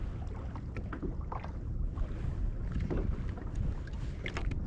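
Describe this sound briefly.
Wind rumbling on the microphone, with water lapping and scattered small knocks and clicks around a kayak.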